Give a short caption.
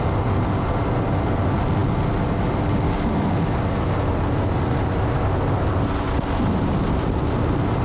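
Aerolite 103 ultralight's two-stroke engine running steadily at cruise power in flight, a constant drone with rough wind rush underneath.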